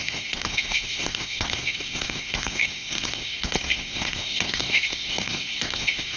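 Sped-up sound of a Weihrauch HW80 spring air rifle being cocked, loaded and fired through a chronograph. It is heard as a fast, irregular string of sharp clicks and snaps, several a second, over a thin hiss.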